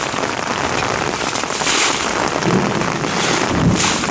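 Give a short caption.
Steady rain-like hiss of water over the muddy rice field.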